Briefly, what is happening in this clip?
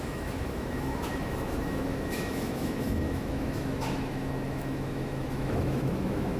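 R62 subway train pulling into the station: a steady rumble of wheels on rail, with the motor whine falling in pitch as it slows. After it stops there is a steady high tone and a few sharp clicks.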